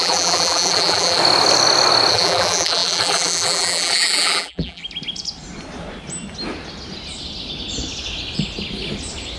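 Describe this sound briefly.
Outdoor ambience.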